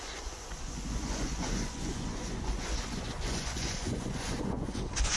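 Wind buffeting a camera microphone during a snowboard descent, a steady low rumble, mixed with the hiss of the snowboard sliding over packed snow. The hiss swells louder near the end as the board carves a turn and throws up snow.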